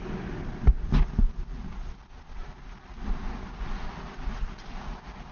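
Rustling and shuffling movement in a church, with a low rumble and three dull low thumps just over half a second in.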